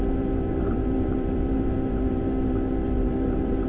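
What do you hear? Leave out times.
Steady electrical mains hum of several held tones over a low rumble, unchanging throughout.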